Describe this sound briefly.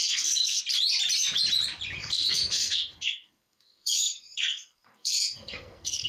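Budgerigars chattering and squawking at close range in dense runs of short, high chirps.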